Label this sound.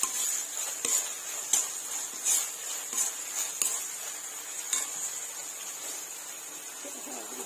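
stirring spoon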